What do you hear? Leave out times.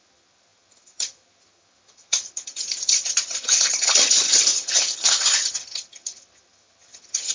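A candy wrapper being torn and peeled off a sherbet tub: scattered small crinkles and clicks.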